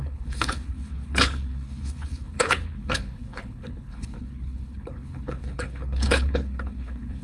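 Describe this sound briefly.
Scattered metal clicks and knocks as the cast aluminium cover of a GY6-type ATV gearbox is worked onto its casing, the shaft being seated into its bearing.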